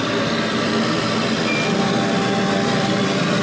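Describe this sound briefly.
Steady drone of a CO2 laser engraver's ventilation fan running.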